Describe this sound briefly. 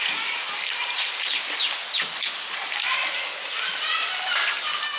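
Birds chirping in quick series of short, high calls, with the close-up sounds of eating underneath: chewing and sharp mouth clicks, and fingers mixing rice on a metal plate.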